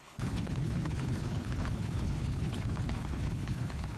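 Heavy rain pouring, with a dense low rush and many sharp drop hits close to the microphone. It starts abruptly about half a second in, after a short quieter stretch.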